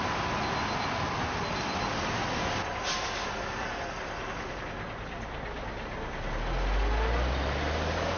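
City street traffic noise with a heavy vehicle such as a bus or truck. Its air brakes give a short hiss about two and a half seconds in, and near the end its engine rumbles louder and climbs in pitch as it pulls away.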